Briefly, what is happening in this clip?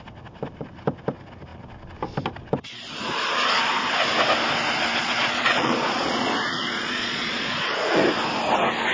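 Detail brush scrubbing a car's door jambs, with scattered clicks and knocks from the brush and a spray bottle.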